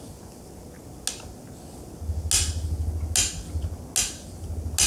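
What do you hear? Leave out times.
Kamisori straight razor being honed in strokes on a wet Shapton 5000-grit water stone.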